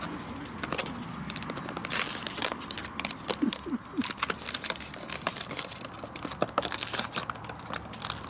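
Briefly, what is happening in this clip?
Empty plastic water bottle crinkling and crackling irregularly as dachshund puppies bite and tug at it.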